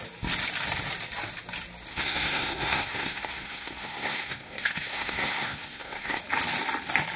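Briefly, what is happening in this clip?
Aluminium foil crinkling and crumpling over and over as it is pulled off the roll and folded and pressed tightly around a whole fish.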